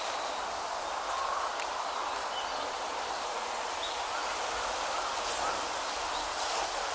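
Steady outdoor background noise with a few faint, short bird chirps, and two brief rustling clicks about five and a half and six and a half seconds in.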